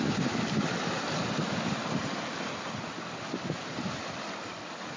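Small waves of sea surf breaking and washing over a pebble shore and around rocks, with a few short splashes.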